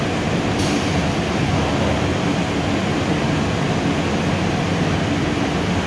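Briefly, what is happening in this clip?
HOMAG Optimat BOF 311 CNC machining center running with a steady, loud mechanical drone.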